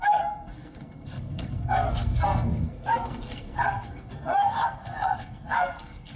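Dog barking repeatedly at a neighbour's dog across a wooden fence, about ten short, sharp barks, some coming in quick pairs. A low rumble sounds under the barks about one and a half seconds in.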